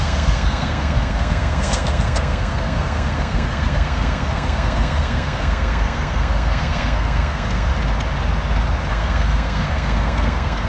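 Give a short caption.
2M62U two-section diesel locomotive's two-stroke diesel engines running as it pulls away, the sound slowly fading as it recedes.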